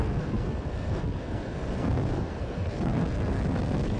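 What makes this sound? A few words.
wind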